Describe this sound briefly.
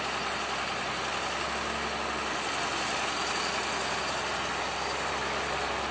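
Diesel engine of a Caterpillar wheeled excavator running steadily as it digs and swings a bucket of sand.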